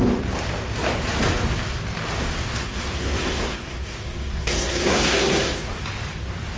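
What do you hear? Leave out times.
Cardboard box handled during unboxing.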